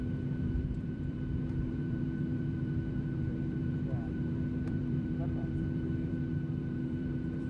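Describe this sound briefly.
Boeing 737-600's CFM56-7B jet engines at taxi power, heard inside the cabin: a steady low rumble with a constant engine whine.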